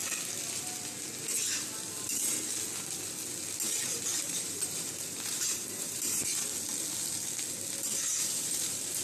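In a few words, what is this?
spatula stirring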